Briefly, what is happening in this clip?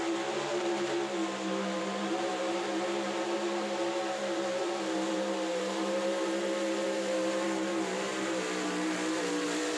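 A pulling truck's engine at full throttle under load.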